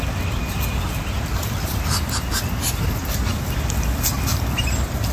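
Muscovy ducklings peeping in short, scattered high calls over a steady low rumble.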